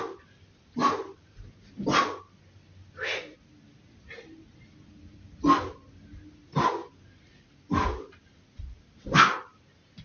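Sharp, forceful exhalations, one with each punch or strike of karate shadowboxing, coming about once a second, nine in all, the one near the end the loudest.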